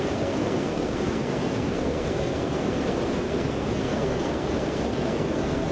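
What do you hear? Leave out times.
Steady in-flight cabin noise of a Lockheed C-130 Hercules: an even, low rushing drone of its four turboprop engines and the airflow, with no changes.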